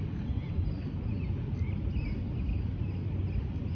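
Steady outdoor background rumble with faint, short high chirps repeating a few times a second; the crossing's bells are silent, with the gates up.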